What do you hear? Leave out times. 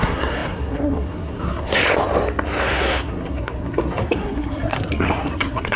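Close-up mouth sounds of a person eating rice and fish by hand: wet chewing and lip-smacking with many short clicks, a few louder smacks scattered through, over a faint steady hum.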